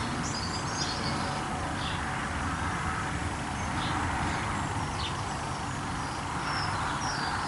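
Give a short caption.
Small birds calling in many short, high chirps, scattered irregularly, over a steady background hiss and low rumble.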